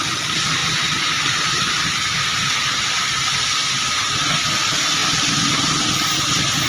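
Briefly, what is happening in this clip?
Water jets of a fountain splashing steadily down into its basin: an even, unbroken rush of falling water.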